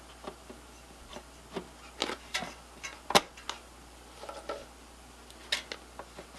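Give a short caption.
Server memory modules being handled and pressed into a Dell PowerEdge T320's DIMM slots: scattered plastic clicks and snaps of the slot latches, with crinkling of anti-static bags between them.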